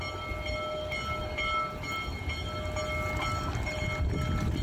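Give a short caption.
Union Pacific Big Boy No. 4014, a 4-8-8-4 articulated steam locomotive, approaching in the distance, heard through irregular low rumbling.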